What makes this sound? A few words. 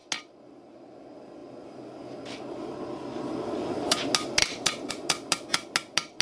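hammer on anvil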